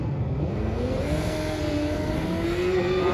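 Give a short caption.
A drag-racing vehicle's engine accelerating hard.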